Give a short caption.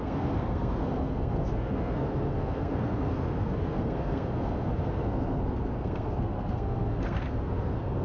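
Steady road and engine noise of a Daihatsu Wake kei car driving at speed, with a low rumble.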